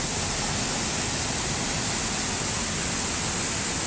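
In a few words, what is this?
floodwater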